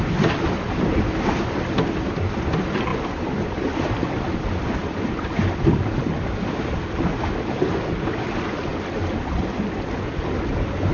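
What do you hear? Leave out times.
Sea water rushing and lapping along a sailing boat's hull with wind, a steady wash with small splashes here and there.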